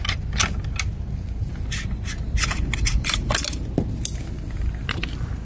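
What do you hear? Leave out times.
Metal clicks, clinks and scrapes as a Hunt MX4 Tactical semi-automatic shotgun, a Benelli M4 clone, is stripped by hand. Its parts come off and are set down on a wooden table.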